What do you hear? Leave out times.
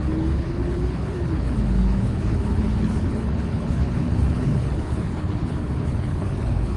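Inside a moving city bus: steady low engine and road rumble, with the engine note rising and falling a few times.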